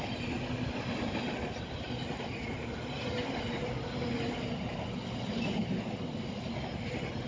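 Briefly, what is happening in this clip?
A container freight train running through on the near track.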